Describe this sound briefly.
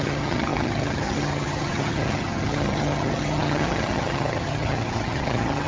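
OH-58D Kiowa Warrior helicopter running as it hovers and comes in to land.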